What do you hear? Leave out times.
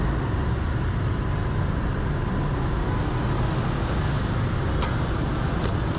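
Dense city traffic of motorbikes and cars, heard from a motor scooter riding in it: a steady rumble of engines and road noise.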